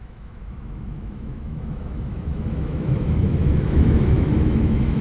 river Traun railway bridge, Linz - under bridge ambience
07:23 river Traun railway bridge, Linz
Oberösterreich, Österreich, 10 September 2020